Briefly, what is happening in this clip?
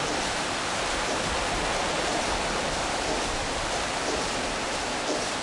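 Automatic rollover car wash working over a car: a steady hiss of water spray mixed with the rotating brushes sweeping the body.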